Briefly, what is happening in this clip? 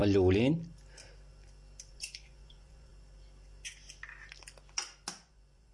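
Eggs being cracked against the rim of a bowl and broken open by hand.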